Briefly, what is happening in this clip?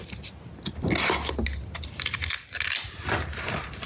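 A cardboard smartphone retail box being handled and opened by hand, with irregular scraping, rustling and sliding of cardboard and scattered sharp taps and clicks.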